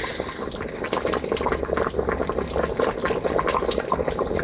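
Pot of pork kimchi stew bubbling on the stove, with thick broth popping irregularly as tongs move through the kimchi and meat.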